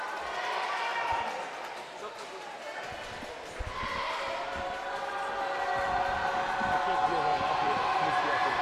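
A basketball bouncing several times on a hardwood gym floor as a player dribbles at the free-throw line, under the voices of the crowd and cheerleaders in the gym.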